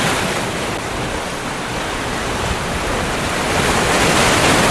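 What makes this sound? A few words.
ocean waves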